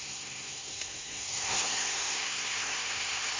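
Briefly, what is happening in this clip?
Wet raw chicken livers sizzling and hissing as they hit hot oil and fried onions in a kadai.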